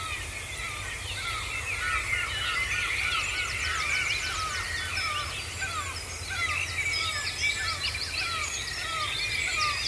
The Staiths, Gateshead UK - DAWN CHORUS RECORDING AT THE STAITHS, GATESHEAD
A 20 min recording of the 2020 Dawn Chorus. Recorded at The Staiths, Gateshead between the hours of 4.30am and 5.30am.
A wonderful vivid soundtrack, featuring a wide variety of bird sounds and noises erupting first thing in the morning.
England, United Kingdom